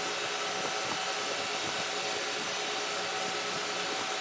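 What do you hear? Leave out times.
Steady, loud drone of running machinery with a constant hum. Faint clicks of hand tools on a fuel pump's shaft and housing are heard now and then.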